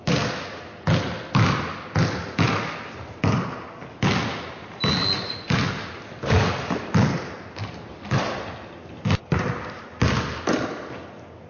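Basketball bouncing on a hardwood gym floor: a string of irregular bounces, one or two a second, each echoing in the large hall. A brief high squeak about four and a half seconds in.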